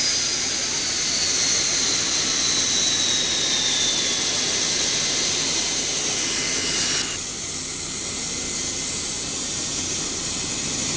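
Prototype McDonnell F-15 Eagle's twin Pratt & Whitney F100 turbofans running at taxi power: a steady jet rush with a whine that falls slowly in pitch. The sound changes abruptly about seven and a half seconds in.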